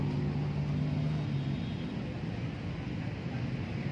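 A motor engine droning steadily at a low pitch, loudest in the first half and then easing off, over a constant outdoor hiss.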